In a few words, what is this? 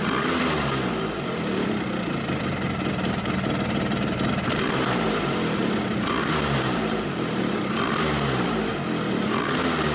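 scooter engine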